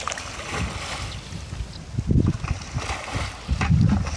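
Muddy shallow water sloshing and splashing, with two heavier low sloshes about two and four seconds in.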